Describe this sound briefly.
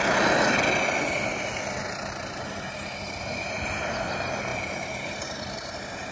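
Electric 1/18-scale HBX Hailstorm RC truggy driving, its 380 brushed motor and gears whining, the pitch rising and falling with the throttle.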